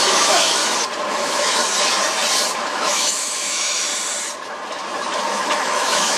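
Steel scissor blade ground against a spinning grinding wheel, throwing sparks: a loud, continuous hissing grind that dips briefly a few times as the pressure on the wheel changes.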